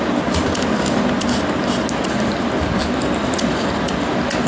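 A few scattered sharp clicks from a computer mouse being clicked and scrolled, over a steady background hiss.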